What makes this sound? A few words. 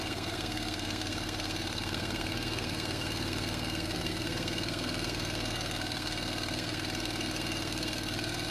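engine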